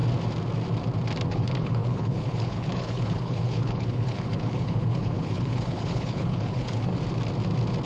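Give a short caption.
Rain on a moving Ford Fiesta, with steady road and engine noise from the car underneath and a few short ticks.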